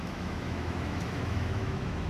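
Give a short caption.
Steady low background rumble of outdoor noise, such as road traffic, with no distinct events standing out.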